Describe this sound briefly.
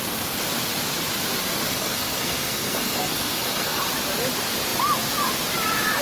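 Waterfall rushing steadily over rocks into a pool.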